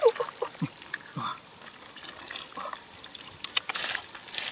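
Wet mud squelching and sloshing as hands dig and scoop through shallow mud and water, in short scattered squelches and drips that grow busier near the end.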